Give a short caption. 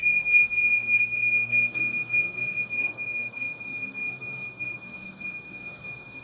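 A single struck chime ringing with a high, pure tone.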